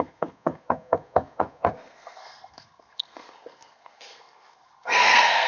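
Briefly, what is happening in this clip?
Rapid knocking on a front door.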